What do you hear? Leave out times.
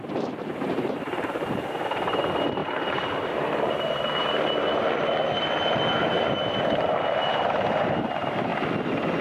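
PZL W-3A Sokol helicopter flying with its twin turboshaft engines and rotors running: a steady high turbine whine over dense rotor noise, swelling and fading as it circles.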